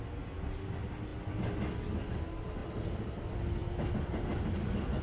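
Keio 7000 series electric train running at speed, heard from inside the passenger car. There is a steady low rumble with a faint steady whine over it, and now and then the wheels click over rail joints.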